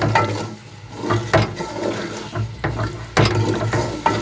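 A spoon stirring raw chicken pieces through hot oil and spices in a large metal pot, scraping and knocking against the pot in irregular strokes, over the sizzle of the chicken frying as it begins to brown.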